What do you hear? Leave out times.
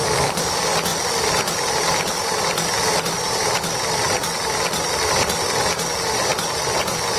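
ET1 miniature model engine running on white gas, keeping up a steady, even mechanical clatter of rapid ticks.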